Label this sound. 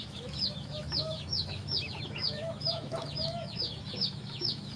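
duckling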